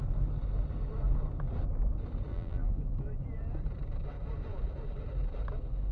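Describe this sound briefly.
Car driving on a narrow back road, heard from inside the cabin: a low, steady rumble of engine and tyres.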